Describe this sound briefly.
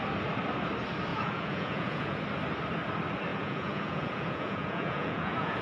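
Steady, even machinery noise of a garment factory floor, with a faint babble of distant voices mixed in.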